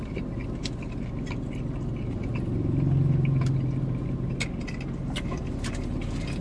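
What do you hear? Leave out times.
Chewing and biting into a paper-wrapped shawarma, with the wrapper crinkling and small mouth clicks, over a steady low hum in a car cabin.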